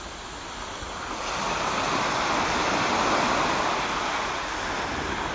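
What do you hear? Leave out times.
Sea water surging in a rockpool as waves wash in, heard by a submerged camera: a rushing hiss that swells and fades in slow surges.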